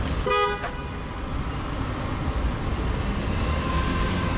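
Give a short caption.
Steady city road traffic.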